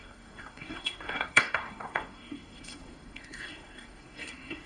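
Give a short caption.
Forks clinking and scraping against a plate and a plastic food tray: scattered, irregular clinks.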